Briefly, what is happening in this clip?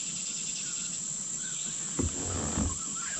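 Steady chorus of insects buzzing in the riverside woods.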